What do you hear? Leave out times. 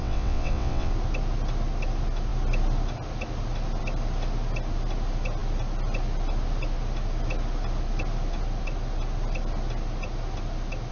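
Car turn-signal relay ticking steadily while the car idles at a light, over the low hum of the idling engine.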